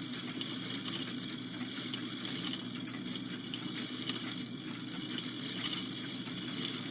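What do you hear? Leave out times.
Brass wheel train of a Takeda octagon clock movement spinning freely under mainspring power, with the verge not yet fitted to hold it back. It makes a steady fast whirring with a dense fine rattle of gear teeth.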